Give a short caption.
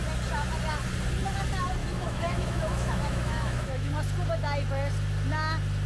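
A tour boat's engine running at a steady cruise, a loud low drone under talk.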